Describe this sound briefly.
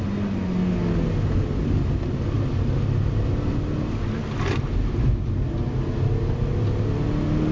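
Mazda MX-5 NB's four-cylinder engine heard from inside the cabin, its revs rising and falling as it is driven on the track.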